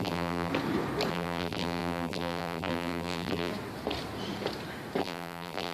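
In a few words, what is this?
footsteps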